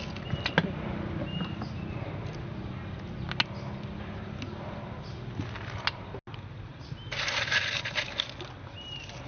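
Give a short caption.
Crushed ice crunching and clinking in a glass dessert cup as toppings are added.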